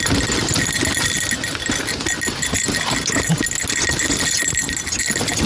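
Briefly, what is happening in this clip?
Mountain bike clattering down a rock garden: a steady rattle of dense knocks and clicks as the tyres, chain and frame bang over the rocks.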